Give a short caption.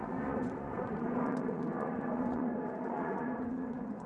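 Bombardier CS100 airliner's Pratt & Whitney PW1500G geared turbofan engines at climb power as the jet climbs away, heard from the ground. A steady rushing drone carries a few humming tones that drift slightly in pitch.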